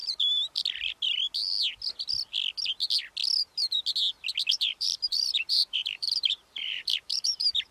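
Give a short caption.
Calandra lark singing: a fast, unbroken stream of high chirps, trills and warbling notes.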